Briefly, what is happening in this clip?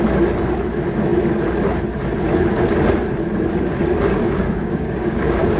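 Track bicycle at racing speed: a steady whir of the chain and tyres on the track, mixed with wind noise, rising and falling slightly.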